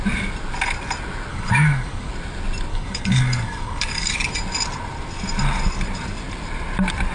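Climbing gear being handled: a nylon sling and aluminium carabiners clinking faintly as a runner is taken out, with one sharp metallic click about six and a half seconds in.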